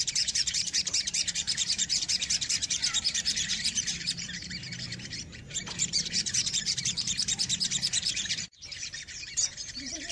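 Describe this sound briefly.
Male olive-backed sunbird singing.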